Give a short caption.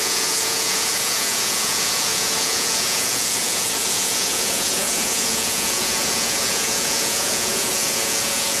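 Steady machine hum with several held tones.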